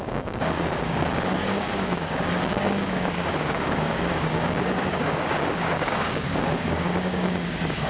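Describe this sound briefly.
Freshly built 2.0-litre Ford Pinto four-cylinder engine in an Escort rally car, running on throttle-body injection.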